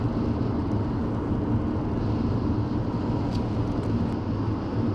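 Steady road noise of a car driving at speed: tyre rumble with a low engine drone, heard inside the moving vehicle.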